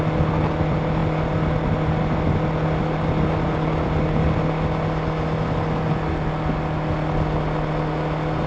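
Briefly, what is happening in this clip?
Kawasaki Ninja 650's parallel-twin engine running at a steady cruising speed under the rush of wind and road noise.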